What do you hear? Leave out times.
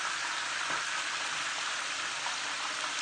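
Chicken drumsticks sizzling in hot oil in a frying pan, a steady hiss.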